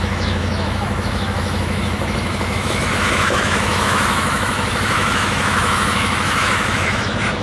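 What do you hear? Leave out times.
Small 1/16-scale four-wheel-drive brushless RC drift car running on artificial turf, heard faintly over outdoor background noise and a steady low hum.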